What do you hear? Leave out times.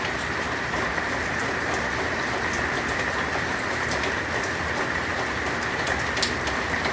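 A steady even hiss with many scattered light ticks, a pattering like rain on a surface.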